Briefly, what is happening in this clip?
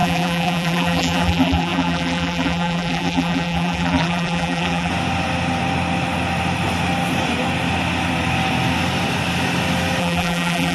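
LiuGong 939E excavator's diesel engine running steadily under hydraulic load as the boom and arm are lowered and reached out, with an even engine note throughout.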